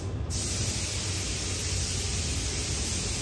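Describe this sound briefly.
Air-fed gravity-feed paint spray gun hissing as it sprays paint onto a car body, in long passes broken by several short pauses. A steady low hum runs underneath.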